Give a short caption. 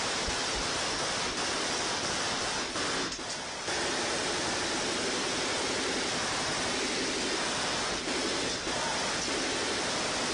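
Sustained rapid automatic weapon fire so loud that it overloads the recording into an almost unbroken harsh noise.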